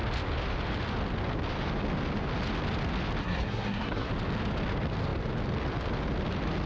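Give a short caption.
Steady wind rush on the microphone, with the engine and road noise of a Yamaha Aerox 155 VVA scooter ridden at highway speed.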